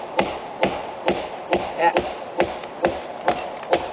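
Steady, evenly spaced knocks, a bit over two a second, as a wooden wedge is hammered with a hatchet into a soft, punky log to split it.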